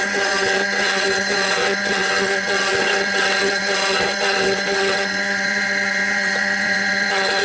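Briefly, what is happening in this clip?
Electric bench grinder running while the bevel of a steel cold chisel is ground against its wheel.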